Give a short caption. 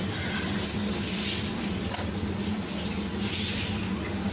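Oil sizzling under a puri frying on a tawa griddle, a crackly hiss that swells and fades over a steady low hum.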